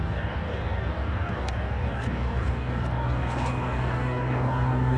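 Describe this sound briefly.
Low, steady drone of the diesel locomotives on an intermodal freight train, its pitch stepping a few times, mixed with a constant rush of road traffic as several vehicles swish past.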